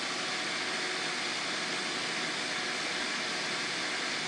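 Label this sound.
belt sander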